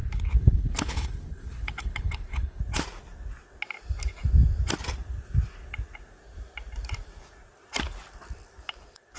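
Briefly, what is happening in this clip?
Ferrocerium fire steel scraped through the sharp, laser-cut anvil notch of a Buck Compadre axe's 5160 steel head: a series of short, irregular scraping strikes that throw sparks into tinder.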